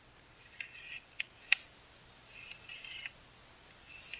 Sound effects > Objects / House appliances
COMRadio-Blue Snowball Microphone Hand Turbine, Antenna, Extend, Retract Nicholas Judy TDC
A hand turbine radio antenna extending and retracting.